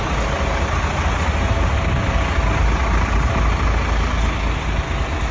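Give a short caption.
Diesel truck engine idling steadily, a low, even rumble.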